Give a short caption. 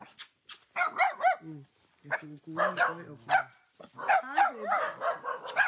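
A dog and a puppy play-fighting, with barks, yips and growls coming in several bouts separated by short pauses.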